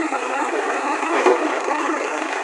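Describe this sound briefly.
JCB backhoe loader's diesel engine running at low revs as the machine moves slowly.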